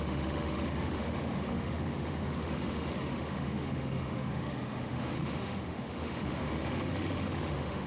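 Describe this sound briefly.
Caterpillar C13 diesel engine of a NABI 40-SFW transit bus heard from the rear seats inside the bus: running steadily at low revs.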